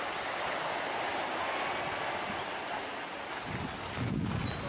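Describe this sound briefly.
Sheep bleating several times, short wavering calls.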